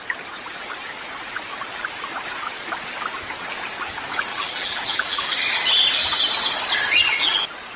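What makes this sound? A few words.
penguins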